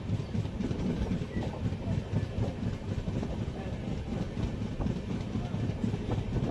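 Brindavan Express passenger train running along the track: a steady rumble with a constant stream of knocks and rattles from the coach.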